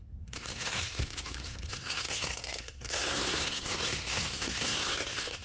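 Small plastic bags of diamond-painting drills crinkling as they are handled and sorted, louder after a brief pause about two and a half seconds in.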